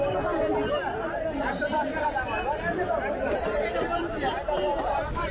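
Many voices chattering at once in a busy market crowd, with no single speaker standing out.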